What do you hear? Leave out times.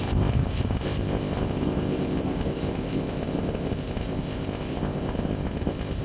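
UH-60 Black Hawk helicopter in flight, heard from on board: a steady rush of rotor and twin turboshaft engine noise, with thin, steady high-pitched whines above it.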